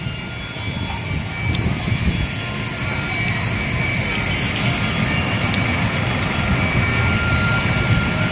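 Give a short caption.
Outdoor street ambience.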